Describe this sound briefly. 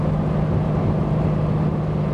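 A fishing boat's engine running steadily under way, with one constant low drone and water rushing along the hull.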